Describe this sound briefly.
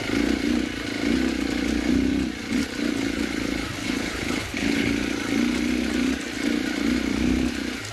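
Off-road dirt bike engine running while riding a rough trail, the throttle rising and falling.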